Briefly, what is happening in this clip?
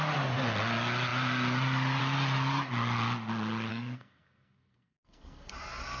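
Off-road vehicle engine held at high revs while its wheels spin in mud.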